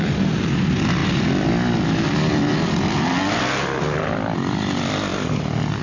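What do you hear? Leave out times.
MX2-class motocross bikes racing past one after another, their engines revving, with the pitch repeatedly rising and falling as riders accelerate and back off.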